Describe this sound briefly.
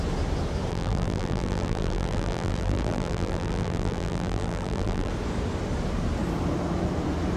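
Steady low engine drone over a constant outdoor background hiss.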